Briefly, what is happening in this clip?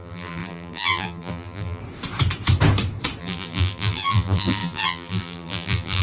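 An Italian greyhound chewing a rubber squeaky ball in her mouth, making it squeak in short bursts.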